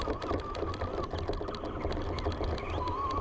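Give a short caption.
Traxxas RC truck's motor running with a steady, wavering whine, with rapid mechanical clicking and a low rumble, heard from a camera mounted on the truck.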